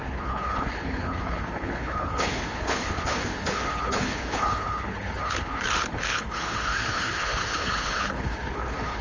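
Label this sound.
cordless drill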